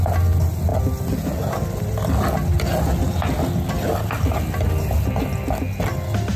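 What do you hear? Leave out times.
Wooden spatula stirring a sizzling onion-tomato paste in oil in an earthenware clay pot, with irregular knocks and scrapes of the spatula against the pot over a steady frying sizzle.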